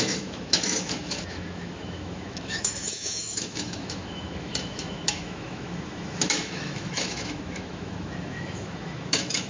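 Metal rotisserie spit, prongs and wire holder clinking and knocking against one another and against an enamelled metal baking tray as they are handled, in scattered separate clicks with a brief scrape about two and a half seconds in.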